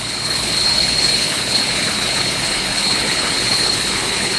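Loud, steady noise of large industrial machinery running in a plant room, with a constant high-pitched whine over it.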